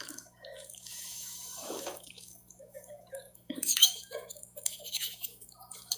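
A person eating fried noodles: chewing and lip smacking with a few sharp clicks, and a longer hiss about a second in.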